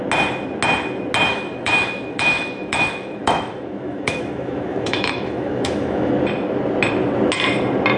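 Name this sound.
hammer on anvil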